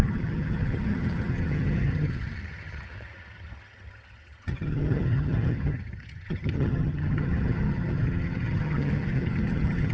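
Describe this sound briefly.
Yamaha Wave Venture 1100 jet ski's three-cylinder two-stroke engine running on the water.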